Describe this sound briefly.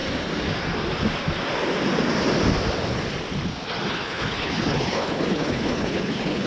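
Shallow sea surf washing in and breaking into foam, with wind buffeting the microphone.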